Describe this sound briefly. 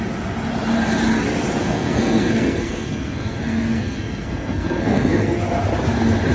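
Norfolk Southern coal train's steel coal gondolas rolling past close by: a steady rumble of wheels on rail.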